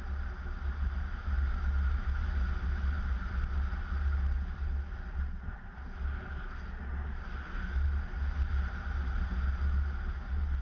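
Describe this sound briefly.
Wind noise from the airflow over a paraglider in flight buffeting the action camera's microphone: a loud, uneven low rumble that swells and eases without a break.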